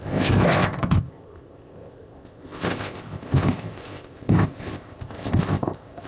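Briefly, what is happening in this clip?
Rustling and light knocks of belongings being rummaged through and handled.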